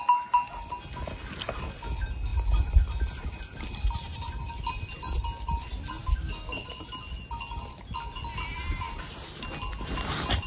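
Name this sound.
sheep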